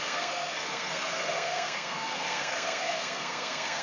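Handheld blow dryer running steadily: a constant rush of air with a faint motor whine, blowing out natural curly hair straight.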